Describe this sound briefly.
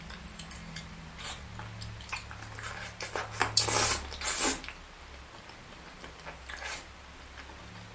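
Close-miked mouth sounds of chewing soft boneless chicken feet and meatballs in a thick spicy sauce, with scattered small clicks and smacks, and chopsticks clicking against the dish.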